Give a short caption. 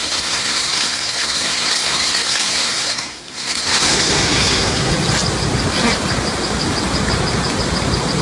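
Honeybee swarm buzzing, with leaves rustling as the swarm is brushed and shaken off a branch into a cloth bag. A steady, evenly pulsing high insect trill runs underneath.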